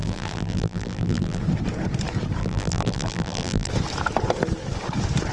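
A mountain bike riding a forest trail: a continuous low rumble of tyres rolling over dirt and stones, with frequent sharp rattling knocks as the bike clatters over roots and rocks.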